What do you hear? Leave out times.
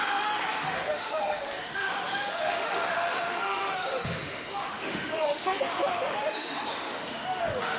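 Basketball game in play in a gymnasium: the ball bouncing on the hardwood floor, short squeaks of sneakers, and indistinct voices of players and spectators.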